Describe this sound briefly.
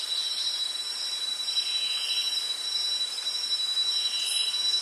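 Rainforest insects calling.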